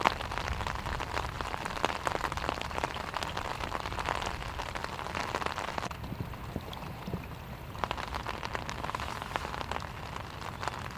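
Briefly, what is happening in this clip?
Steady rain falling on an umbrella over the recorder and on the lake, with many separate drops ticking on the umbrella over a constant hiss.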